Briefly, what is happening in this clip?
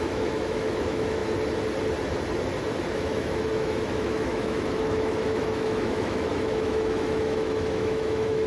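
Christ Vitesse C160 car wash's Turbo Dry blowers running, a steady rush of air with a steady hum over it.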